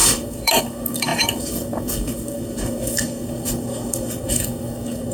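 A metal fork clinks sharply twice in quick succession, then a bite of slow-cooked beef is chewed quietly with faint soft clicks of the mouth.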